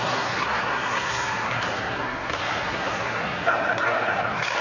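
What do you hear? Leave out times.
Ice hockey on an indoor rink: skate blades scraping and carving the ice, with sharp clacks of sticks and puck throughout, over a steady low hum.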